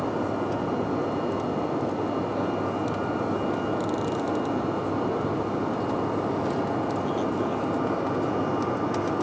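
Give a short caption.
Steady cabin noise inside a jet airliner climbing after takeoff: an even roar of engines and rushing air, with a few thin steady whining tones above it.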